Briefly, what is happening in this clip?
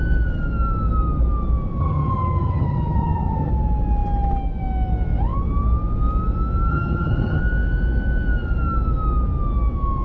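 Emergency vehicle siren on a slow wail.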